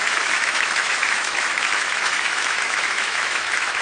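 Congregation applauding, many hands clapping steadily.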